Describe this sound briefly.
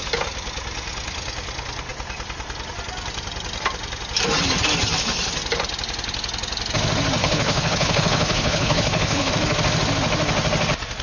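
Tractor engine sound with a fast, even chugging beat, rising in short revving spurts.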